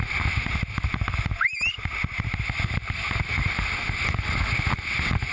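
Windsurf board planing fast over chop: the hull slapping and hissing on the water in dense, irregular low thumps, with wind buffeting the camera microphone. A brief high squeal rises and warbles about one and a half seconds in.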